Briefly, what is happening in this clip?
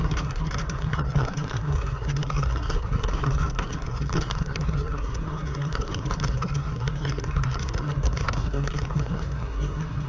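Off-road vehicle engine running steadily while driving a bumpy dirt trail, with frequent short knocks and rattles over the engine drone.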